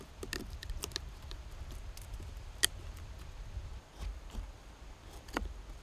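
Knife blade cutting notches into a split piece of wood: scattered small clicks as the blade bites the grain, with one sharp crack about two and a half seconds in.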